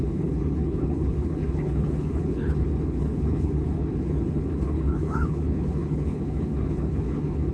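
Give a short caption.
Steady low rumble of an airliner's jet engines at low taxi power, heard inside the passenger cabin.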